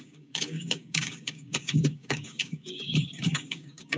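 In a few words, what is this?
clicking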